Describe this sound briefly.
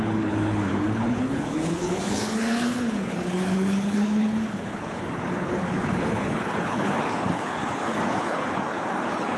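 Docklands Light Railway train running on the curving viaduct track toward the station: a steady wash of wheel and rail noise.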